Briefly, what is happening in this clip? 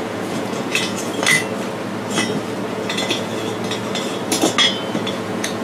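Scattered light metallic clinks and taps of the Yamaha Towny MJ50 engine's aluminium cylinder head and small parts being handled and fitted.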